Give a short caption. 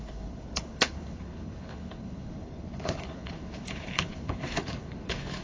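Paper handling: a round sticker pressed onto a large white envelope, a paper backing strip peeled, and printed label sheets lifted and shuffled.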